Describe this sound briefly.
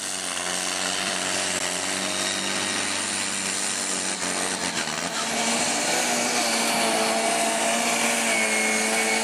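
Garden-class pulling tractor's engine running at full throttle as it drags a weight-transfer sled down the track.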